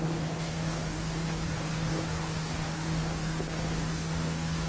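Steady hiss with a low hum and a few faint clicks, the noise floor of an old film soundtrack, with no other sound.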